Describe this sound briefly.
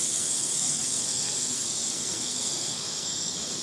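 Insects singing in a steady high-pitched drone.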